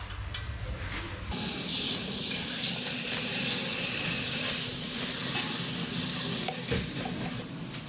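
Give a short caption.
Breaking an aluminium casting out of its crumbling mould.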